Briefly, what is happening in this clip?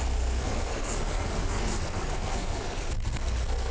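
Cummins ISL8.9 six-cylinder diesel of an Alexander Dennis Trident E500 double-decker bus running as the bus drives along, heard from inside the bus as a loud, steady, deep rumble with road noise.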